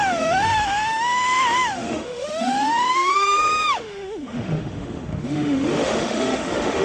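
FPV racing quad's brushless motors whining, heard from its onboard camera, the pitch rising and falling with throttle, climbing for about a second and a half before dropping away sharply around three and a half seconds in. A rough, lower whir follows. Near the end come a few sharp knocks as the quad hits the ground, and the motors stop: an in-flight failure whose cause the pilot could not tell.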